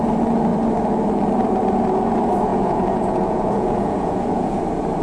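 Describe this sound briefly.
Interior sound of a LiAZ 6213.22 articulated city bus under way.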